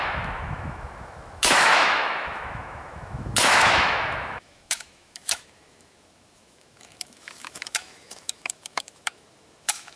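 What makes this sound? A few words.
gunshot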